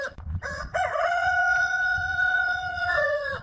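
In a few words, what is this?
rooster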